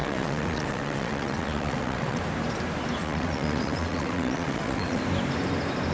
Molini di Triora IM, Italien - Molini di Triora, Via Case Soprane - In the morning
[Hi-MD-recorder Sony MZ-NH900, Beyerdynamic MCE 82]
30 August 2015, 06:54